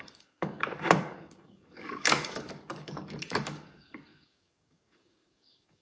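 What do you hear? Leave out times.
Quick-release metal clamps clattering and knocking against aluminium rails on a workbench as they are gathered up: a run of irregular knocks and clacks.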